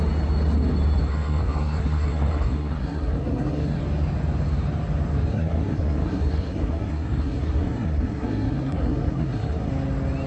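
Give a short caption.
Diesel locomotive engine rumbling steadily.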